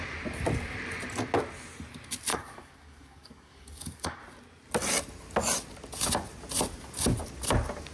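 Knife cutting an apple on a cutting board: a few scattered chops, then a steady run of chops about every half second over the last few seconds.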